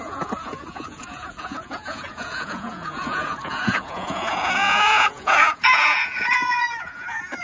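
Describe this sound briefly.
A flock of hens and roosters clucking and squawking in busy bursts as they crowd and peck, with a rooster crowing and sharp taps of beaks on the apple.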